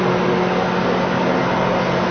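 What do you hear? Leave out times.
Steady mechanical hum: one low drone with a fainter higher tone over an even hiss of moving air, unchanging throughout.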